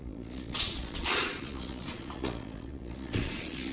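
An alcohol prep pad packet being torn open and handled: short crinkly rips, the loudest about a second in, then quieter rustles and a soft bump near the end.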